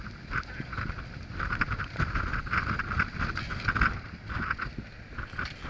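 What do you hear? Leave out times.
Wind buffeting the microphone over the rush and hiss of water as a Nautitech Open 40 sailing catamaran runs fast through rough sea in strong wind, with irregular hits of spray and waves.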